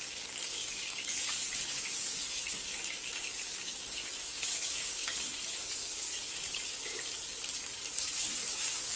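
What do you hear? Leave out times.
Catla fish steaks sizzling and crackling in hot oil in a non-stick wok, a steady high hiss.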